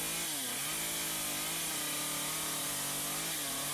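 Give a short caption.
Stihl MS 193 C two-stroke chainsaw running near full throttle while carving into green wood.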